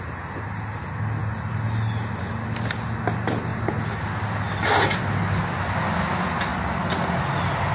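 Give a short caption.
An agitated honeybee colony buzzing in a fluctuating low hum, over a steady high-pitched whine. A few short knocks come through.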